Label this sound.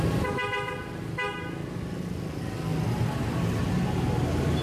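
vehicle horn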